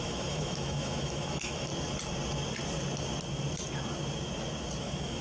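Close-up eating sounds of chicken eaten by hand: five sharp clicks and crackles between about one and a half and three and a half seconds in, over a faint steady hiss.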